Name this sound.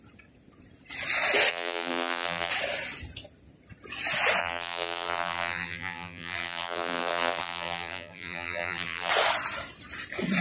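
sea waves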